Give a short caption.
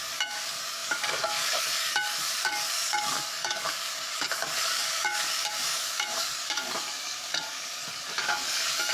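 Food frying in a blackened pot over a wood fire, sizzling steadily, while a metal ladle stirs it, clicking and scraping against the pot over and over.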